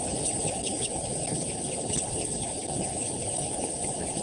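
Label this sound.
ambient noise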